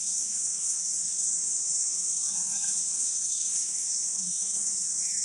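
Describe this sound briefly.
Forest insect chorus: a loud, steady, high-pitched buzz that does not let up, with faint scattered short calls beneath it.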